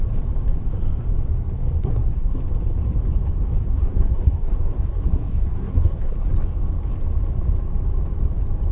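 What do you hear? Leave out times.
Steady low rumble of a car driving on a snow-covered road, its engine and tyres heard from inside the cabin.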